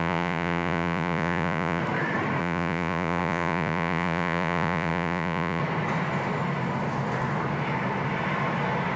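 A steady, loud wash of rumbling noise with a low hum underneath, unbroken and unchanging throughout.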